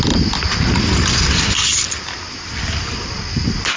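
Rustling and brushing noise as a hunter moves in the grass, then a single sharp shotgun shot near the end. It is the first shot of a double fired at a flock of teal coming into the decoys.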